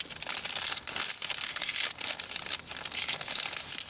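Plastic bag of a self-heating ration pack being folded and rolled over at the top, crinkling and crackling irregularly throughout. The bag is being sealed after water has been added to the heating chemicals.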